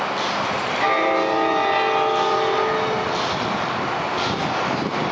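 An approaching New Jersey Transit train sounds its horn, a chord of several steady tones held for about two and a half seconds starting just over half a second in. Then the running noise and clatter of the train rolling in fill the rest.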